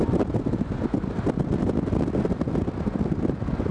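Wind buffeting the microphone of a camera filming from a moving car, over the car's steady road and engine noise.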